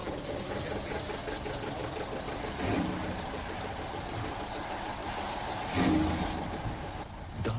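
An engine running steadily, with two brief louder swells, one about two and a half seconds in and another about five and a half seconds in.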